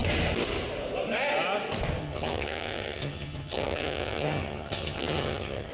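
A squash rally in an echoing court: the ball is hit by the rackets and smacks against the walls in a run of sharp impacts, a few tenths of a second to about half a second apart, with shoes squeaking briefly on the wooden floor.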